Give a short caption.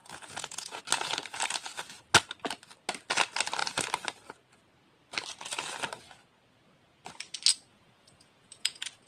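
Foil wrapper of a Kinder Joy egg being crinkled and torn off by hand, in repeated bouts of crackling.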